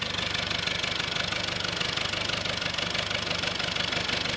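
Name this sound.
tractor engine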